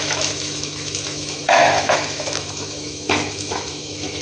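Spiced egg omelette frying on a flat tawa, a faint steady sizzle, broken by a few sharp knocks, the loudest about a third of the way in and a smaller one past the middle.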